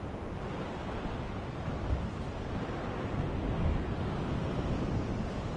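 Ocean swell surging and foaming against a rock ledge, swelling louder twice, with wind buffeting the microphone.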